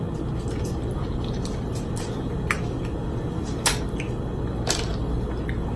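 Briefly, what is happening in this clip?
Snow crab leg shell being picked apart by hand: a few sharp, scattered clicks and cracks of shell.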